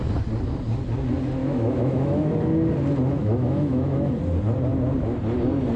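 Jet ski engine running at speed, its pitch wavering up and down and then settling to a steady note near the end, over rushing water and wind.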